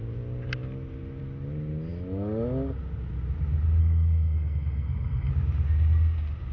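Car engine revving under hard acceleration, its pitch rising steadily for about three and a half seconds, then a louder low rumble as a car accelerates hard close by. A single sharp click comes about half a second in.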